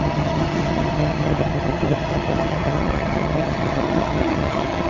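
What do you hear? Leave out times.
JR Freight EF210 electric locomotive hauling a container freight train through a station.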